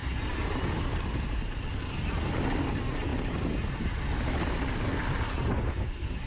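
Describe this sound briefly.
YT mountain bike riding fast down a dirt trail: a steady rush of tyre and wind noise, with the chain and frame rattling and knocking over bumps.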